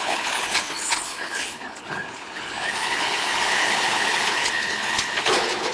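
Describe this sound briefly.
2005 Peterbilt 320 garbage truck with an Amrep automated side-loader body.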